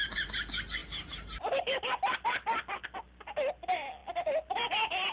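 Women talking and laughing, with a quick run of high-pitched giggling in the first second and a half.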